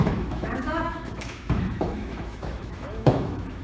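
Scattered thuds of taekwondo sparring: kicks striking padded chest protectors and feet landing on foam mats, about five hits, the loudest a little over three seconds in. A faint voice is heard briefly about a second in.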